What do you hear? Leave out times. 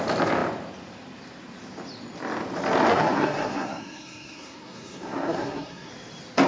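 Plastic chair legs scraping across a concrete floor as a baby walker pushes the chair along, with the walker's wheels rolling.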